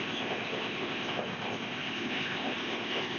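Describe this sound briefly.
Crowded passenger train rolling past along the platform: a steady noise of coach wheels on the rails.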